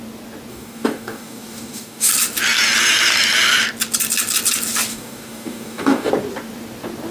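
Salt and pepper being put on fried eggs: a rasping hiss for about a second and a half, then a quick run of shakes. A light knock follows about five and a half seconds in.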